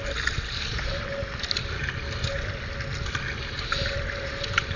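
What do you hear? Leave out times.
Fast river water rushing and splashing around a kayak being paddled, with low wind rumble on the microphone and a faint steady hum throughout.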